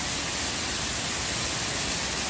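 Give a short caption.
Steady, loud rush of water from a mountain stream and waterfall in spate after heavy monsoon rain.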